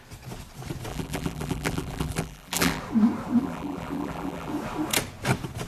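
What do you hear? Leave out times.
1950 DeSoto Deluxe's flathead straight-six being cranked over by its starter on a cold start after six months of sitting, turning over in an even rhythm.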